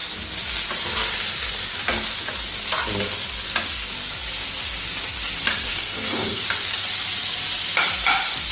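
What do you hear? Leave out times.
Turmeric-marinated octopus pieces sizzling in hot olive oil in a frying pan, with a metal spoon clinking and scraping against the pan now and then.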